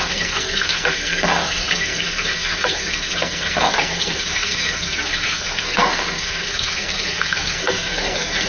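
A ladle stirring thick radish sambar in an aluminium pressure-cooker pot, the liquid sloshing, with a few separate scrapes and taps of the ladle against the pot over a steady hiss.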